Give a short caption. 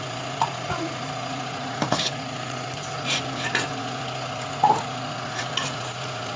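Pieces of raw green mango, chilies and onion being tipped into a steel mixer-grinder jar, giving scattered short knocks and clinks. A steady low hum runs underneath.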